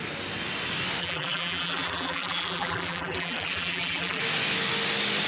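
Steady drone of busy road traffic, mostly motorcycle and auto-rickshaw engines on the road below.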